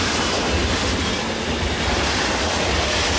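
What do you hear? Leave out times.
Freight train of covered hopper cars rolling past at a level crossing, its wheels on the rails making a steady rumbling noise, heard from inside a car.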